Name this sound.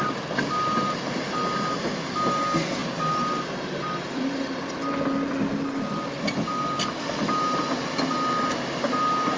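excavator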